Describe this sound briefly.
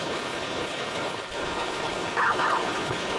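Beef, onions and soy sauce simmering in a wok, a steady hiss of sizzling.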